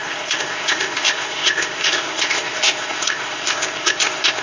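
Bead roller with a stepping die turning as a sheet-metal panel is fed through, giving faint irregular clicks, about three or four a second, over a steady low hum.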